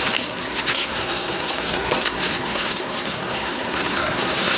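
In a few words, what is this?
voice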